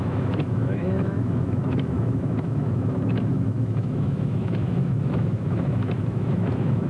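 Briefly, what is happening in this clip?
Steady car cabin noise of engine and tyres on a wet road while driving, with faint scattered ticks.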